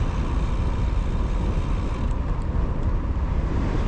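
Wind buffeting the microphone of a camera on a moving bicycle ridden into a headwind: a steady, low rush of wind noise.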